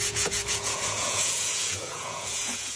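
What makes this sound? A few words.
scrubbing brush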